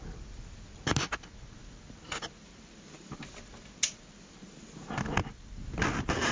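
Handling noise: scattered light knocks, clicks and scrapes, a few isolated ones and then a denser cluster near the end, over a low steady shop rumble.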